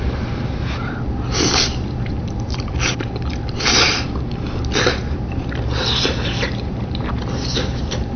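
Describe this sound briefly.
A person slurping and chewing spicy Samyang Buldak noodles close to the microphone: several short, loud slurps with chewing between them, over a steady low hum.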